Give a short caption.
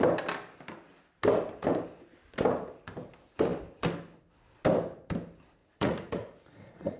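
A 2x4 softwood workbench apron being knocked and pushed down over the leg frames: irregular wooden knocks and thumps with some scraping of timber on timber.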